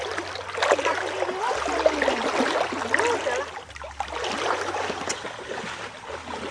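Water splashing and sloshing as people wade through a shallow stream, with trickling and gurgling.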